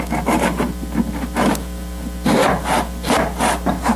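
Back saw cutting through painted wooden quarter-round trim in a miter box, in a run of uneven strokes, the loudest a little past the middle. The saw's teeth do the cutting on the forward stroke.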